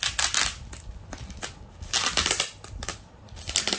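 Thin black plastic courier bag crinkling and rustling in several short bursts as hands grip and pull it open around a boxed parcel.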